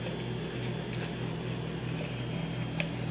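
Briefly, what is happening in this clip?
Silicone spatula stirring milk gelatin in an aluminium pot: soft stirring with a few faint taps against the pot, over a low steady hum.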